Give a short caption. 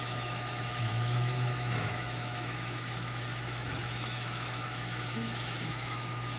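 Imextech electric coffee roaster running after the roast.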